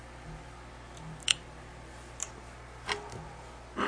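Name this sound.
computer mouse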